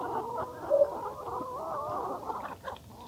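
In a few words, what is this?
chicken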